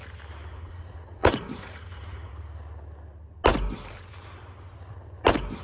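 CZ Shadow 2 9mm pistol fired three times, about two seconds apart, each sharp report trailing off in a fading echo over about a second; the echo of a shot fired just before is dying away at the very start.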